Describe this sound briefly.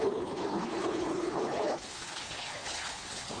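Garden hose nozzle spraying a hard jet of water onto a car's body panels and wheel.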